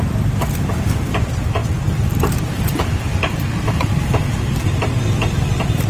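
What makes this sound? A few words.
cleaver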